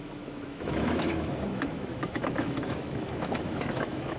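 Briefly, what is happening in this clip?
Ford Windstar minivan driving slowly over a loose gravel slope: a steady engine hum, with gravel crunching and crackling under the tyres.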